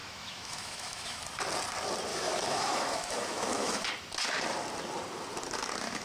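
Skateboard wheels rolling on concrete, growing louder, then one loud clack about halfway through as the board comes down after a jump. Rolling starts again near the end with a few small clicks.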